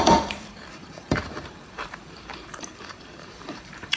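Plastic squeeze bottle of ranch dressing sputtering as it is squeezed nearly empty: three loud spurts in the first half second. After that there are only faint eating sounds.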